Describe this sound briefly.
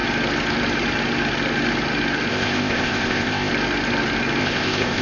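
Home movie projector running, a steady mechanical hum from its motor and film drive with no change.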